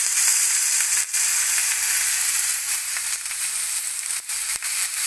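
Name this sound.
frying steak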